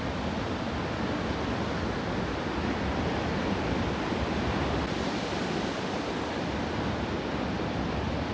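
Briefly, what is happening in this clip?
Ocean surf in glassy conditions: a steady wash of waves.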